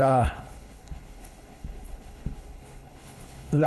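Marker pen writing on a whiteboard: faint rubbing strokes during a pause in a man's speech.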